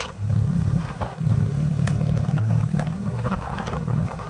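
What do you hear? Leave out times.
Motorcycle engine running while riding downhill, heard from on the bike; its low note rises and falls in steps as the throttle opens and closes.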